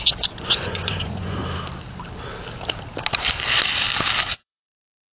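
Creek stones and gravel clicking and scraping under a hand in shallow water: a few sharp clicks about half a second in, then a quicker run of clicks with rushing noise near the end. The sound cuts out completely about a second before the end.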